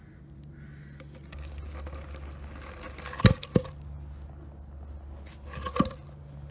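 A steady low hum with a few sharp clicks: two close together about three seconds in and another about five and a half seconds in.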